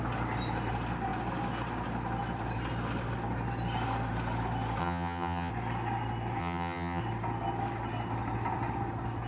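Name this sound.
bulldozer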